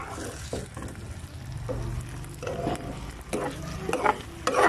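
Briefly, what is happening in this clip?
Metal spoon stirring and scraping scrambled eggs and sliced hotdogs in a frying pan, with irregular scrapes and taps against the pan. The oil sizzles underneath as the eggs fry.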